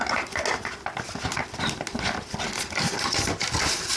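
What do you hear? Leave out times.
A small precision screwdriver working stubborn screws out of a model car's base through a polystyrene foam packing block, the foam handled throughout: a steady run of irregular clicks, scrapes and creaks.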